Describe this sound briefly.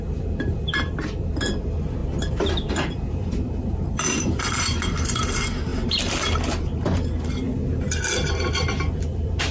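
Young chickens pecking food off china plates, their beaks clicking against the dishes.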